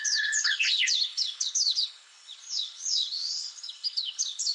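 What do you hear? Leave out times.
Birds chirping and singing: many quick, high, repeated chirps overlapping.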